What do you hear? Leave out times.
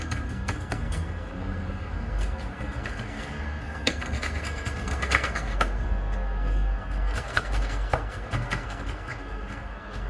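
Hand work on a metal detector's casing during repair: irregular small clicks, taps and scraping over a low rumble.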